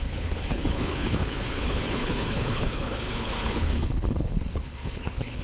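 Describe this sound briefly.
Yamaha Super Tenere's parallel-twin engine running as the motorcycle rides along a dirt road, under a steady low rumble, easing off briefly a few times.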